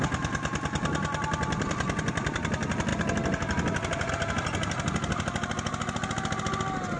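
Two-wheel walking tractor's single-cylinder diesel engine working hard while dragging a loaded rice trailer through deep mud, its exhaust beating fast and evenly, with the revs sagging briefly near the end.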